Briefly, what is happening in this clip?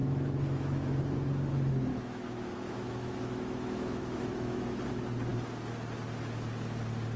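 Motorboat engine running steadily at speed while towing a wakeboarder, over the rush of wind and churning wake water.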